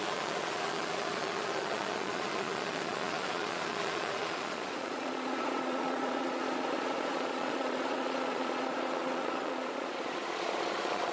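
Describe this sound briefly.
Fan-type snowmaking guns blowing snow: a steady, loud rushing hiss with faint steady whining tones, its tone shifting from shot to shot.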